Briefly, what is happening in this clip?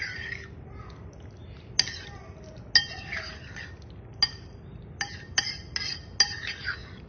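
Metal spoon clinking and scraping against a ceramic bowl while stirring fruit cocktail into cream.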